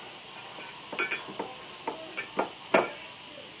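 Ceramic mugs being handled and set down on a hard countertop, giving a run of short clinks and knocks in the second half, the loudest near the end.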